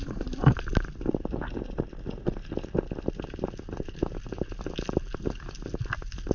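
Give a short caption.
Underwater ambience: a dense, irregular crackle of clicks over a low rumble of moving water.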